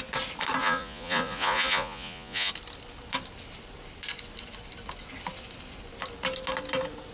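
Irregular metal clinks and knocks as a water pump is handled and fitted against the front of an LS engine block, with a brief metallic ring twice.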